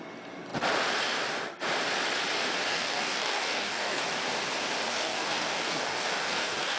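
Hot-air balloon's propane burner firing: a loud, steady rushing blast that starts suddenly about half a second in, cuts out for an instant, then runs on evenly.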